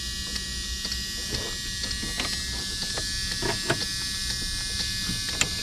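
Clicks and taps of a 1991 Jeep Cherokee's dashboard switches and knobs being worked by hand, scattered over a steady electrical buzz.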